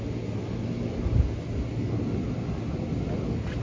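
Outdoor low rumble of wind on the microphone with a faint steady hum underneath, and one low thump about one and a half seconds in.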